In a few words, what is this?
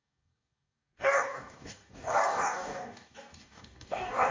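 dog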